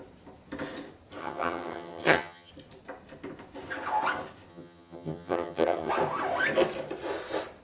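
A hand scoring tool scraping along a plexiglass (acrylic) sheet against a clamped steel straightedge, in several separate strokes with a sharp click about two seconds in. Repeated scoring cuts a line into the plastic, raising little pieces of plastic, so that the sheet can be snapped along it.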